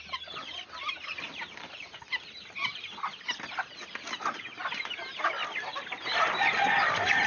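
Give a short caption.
Chickens clucking.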